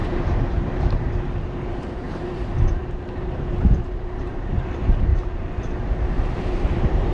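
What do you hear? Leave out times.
Wind buffeting the microphone of a camera on a moving bicycle, with road and traffic noise and a faint steady hum beneath.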